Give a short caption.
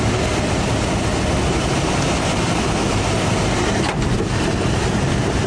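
Cockpit noise of a Cessna 172: the piston engine and propeller drone steadily on final approach.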